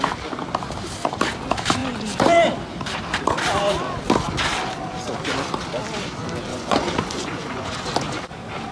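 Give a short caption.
Tennis ball struck by rackets during a rally.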